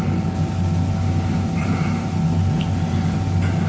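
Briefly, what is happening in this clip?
Steady low hum.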